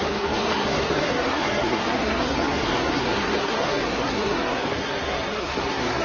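Combilift four-way sideloading forklift running steadily, a continuous even machine noise with a faint hum in it.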